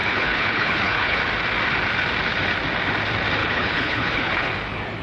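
Steady assembly-line machinery noise: a continuous rushing hiss over a low hum, dropping away near the end.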